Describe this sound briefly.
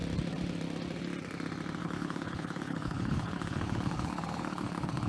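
A model aircraft engine running steadily.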